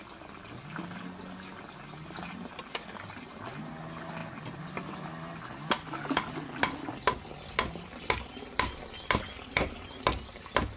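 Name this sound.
hammer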